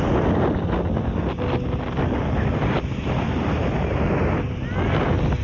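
Strong wind buffeting the microphone over small lake waves washing and breaking on the sand.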